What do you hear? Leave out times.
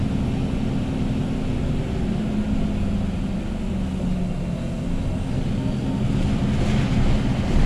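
Interior sound of a MAN NG313 articulated bus on the move: its MAN D2866 six-cylinder diesel (310 hp) and ZF 5HP592 five-speed automatic gearbox running as a steady drone heard from the passenger cabin, with the engine note shifting slightly in pitch now and then.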